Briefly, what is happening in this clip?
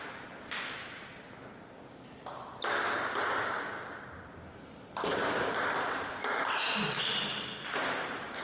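Table tennis rallies: the celluloid-type ball clicking off rubber-covered bats and bouncing on the table, in several quick runs of hits with short pauses between points. Each click trails off in the hall's echo.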